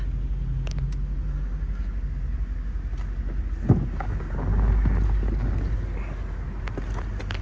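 Low, steady hum of a 2004 Ford Thunderbird's V8 idling, with a few faint clicks and a knock about three and a half seconds in.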